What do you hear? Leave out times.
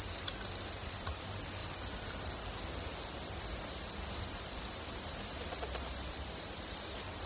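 A steady, unbroken, high-pitched chorus of insects.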